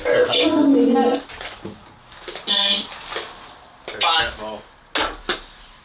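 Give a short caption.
A person's voice in short, indistinct bursts.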